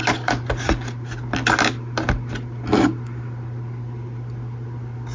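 Clear plastic blister packaging being handled: a quick flurry of crinkles and taps over the first three seconds, then it goes still. A steady low hum runs underneath.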